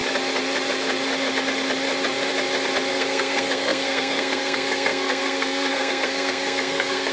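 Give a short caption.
A few light clicks.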